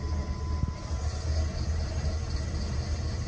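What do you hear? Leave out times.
Induction motor driven by a frequency inverter, running steadily near 1500 rpm: a continuous low hum with a faint steady whine above it.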